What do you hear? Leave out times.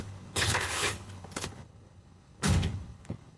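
Hands rubbing and crumbling dry mortar against stone, a string of gritty scrapes and rustles. After a short pause, a series of sharp knocks and clanks.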